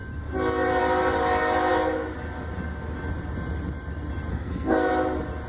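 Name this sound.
train horn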